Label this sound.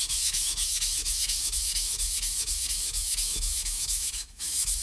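knife sharpening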